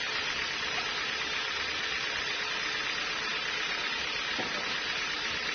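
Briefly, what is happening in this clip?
Sawmill machinery running steadily between cuts, not cutting: an even, unchanging whirring hiss.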